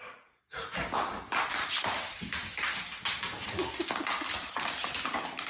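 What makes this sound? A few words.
dog claws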